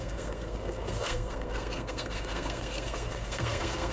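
Cardboard trading-card box being handled and opened by hand: a sharp click about a second in, then a short rustling scrape of the flap near the end, over a low steady hum.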